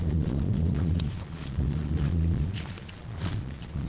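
Footsteps walking through dry leaves and brush, with irregular rustles and crunches and a sharper snap about a second in, over a steady low rumble on the microphone.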